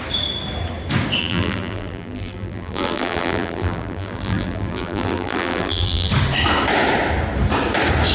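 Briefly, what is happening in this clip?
Squash rally.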